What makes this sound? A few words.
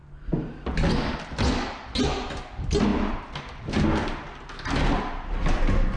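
countertop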